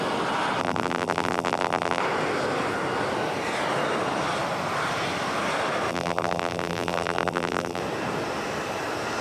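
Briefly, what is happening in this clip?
Boeing 737-800's CFM56-7B turbofan engines running steadily at idle, a dense jet roar with a faint high whine.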